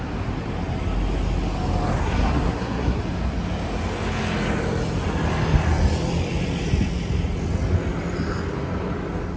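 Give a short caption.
City street traffic: vehicles passing with a steady rumble that swells and fades a few times as they go by.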